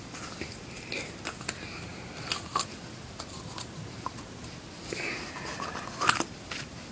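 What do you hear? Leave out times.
Hands rubbing quickly back and forth, rolling a piece of modelling clay between the palms, in two spells of fast, even strokes. Light clicks and handling noises come in between.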